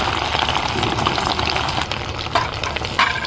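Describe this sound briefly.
Pieces of paneer frying in hot oil: a steady, dense sizzle with many small crackling pops.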